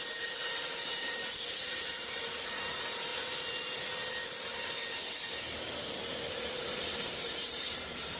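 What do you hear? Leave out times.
Cutting saw on a rock wool sandwich panel production line cutting through a panel.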